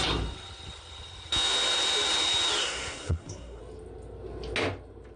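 Built-in hand dryer of a train-restroom sink unit: its blower motor whines up, blows steadily for about a second and a half, then winds down. Two short knocks follow.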